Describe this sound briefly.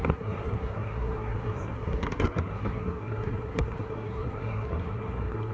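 Steady hum of the inflatable slide's electric air blower, with scattered knocks and thumps.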